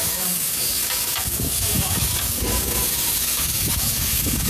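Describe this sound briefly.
Thinly sliced meat sizzling steadily on a flat iron griddle plate over a wood fire, with a spatula scraping the plate as the meat is stirred and turned. Scattered sharp clicks sound through the hiss.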